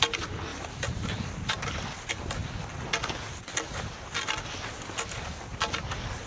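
Skis scraping over man-made snow: short, sharp scrapes come irregularly, about one or two a second, over a steady hiss.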